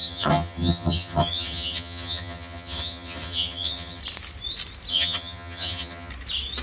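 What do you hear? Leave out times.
Scattered clicks and light handling noise from wrapped lollipops, with short bird chirps behind them.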